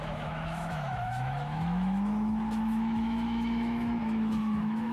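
Drift car's engine revving during a slide, with its tyres squealing. The engine note dips about a second in, then climbs and holds high for a few seconds.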